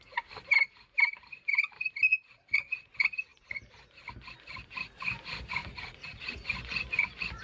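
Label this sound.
bow drill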